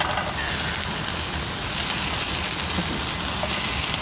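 Thin slices of meat sizzling in oil in a frying pan over a camp gas stove: a steady high hiss, with an occasional light click as chopsticks turn the slices.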